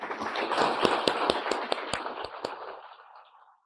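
Audience applauding, with a few louder single claps standing out, fading away near the end.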